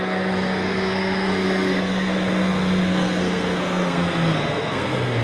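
McCormick MTX 200 super stock diesel pulling tractor running hard at full throttle, a steady engine drone with high turbocharger whistle over it. About four seconds in, the engine pitch drops and the whistle falls away as it throttles back.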